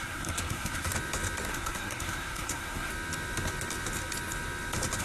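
Typing on a computer keyboard: a run of faint, quick key clicks, with one louder click about four and a half seconds in.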